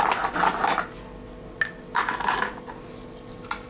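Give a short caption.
Ice cubes dropped one after another into glasses of sattu drink, clinking against the glass in three short bursts of clicks.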